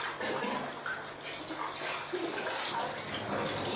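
Water running and splashing, an uneven hiss, with faint voices in the background.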